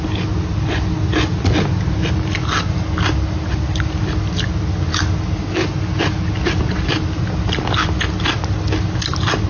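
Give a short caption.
Close-miked chewing and crunching of fried duck with rice: many small crisp clicks scattered irregularly, over a steady low hum.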